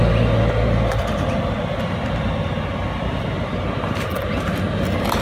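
12 V 5 kW diesel air heater running steadily through its shutdown cool-down cycle, its fan still blowing after the heater has been switched off. A low hum drops out about a second in, and a single sharp click comes near the end.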